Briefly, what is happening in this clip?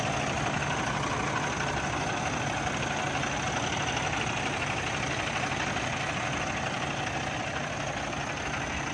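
Heavy-truck diesel idling steadily: the Kenworth T680's Cummins X15 inline-six.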